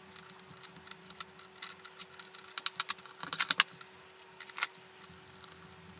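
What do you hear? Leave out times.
Black electrical tape being pulled off its roll and wrapped around a crocodile clip's wire joint.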